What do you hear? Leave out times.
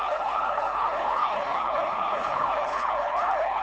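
Two ambulance sirens sounding together.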